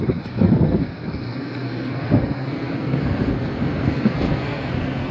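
Wind buffeting the microphone, with a low, steady engine hum under it.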